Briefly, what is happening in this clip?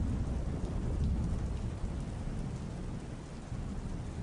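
Heavy rain pouring steadily with thunder.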